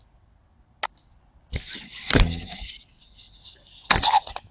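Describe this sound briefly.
A handful of sharp clicks and knocks at uneven intervals.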